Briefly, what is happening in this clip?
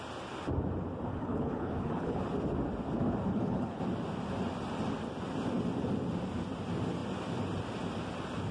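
Heavy rain falling steadily, with water streaming off a roof edge.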